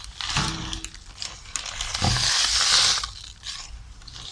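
Thin clear plastic bag crinkling and rustling as it is handled, in uneven spells with a few small clicks, loudest about three seconds in.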